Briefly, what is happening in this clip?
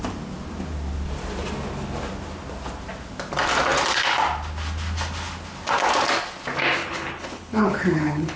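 A deck of cards shuffled by hand in four short bursts.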